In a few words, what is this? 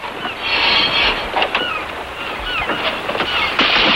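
water splash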